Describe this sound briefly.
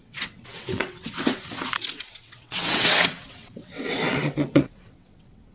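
Close-up kitchen preparation sounds: a series of clicks, knocks and scrapes of utensils, including a wooden pestle mashing cooked rice in a glass bowl. The sounds come in separate stretches with two short gaps of silence.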